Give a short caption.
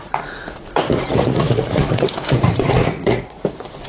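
Unboxing handling noise.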